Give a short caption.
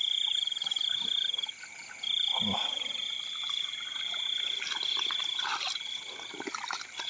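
Night chorus of frogs.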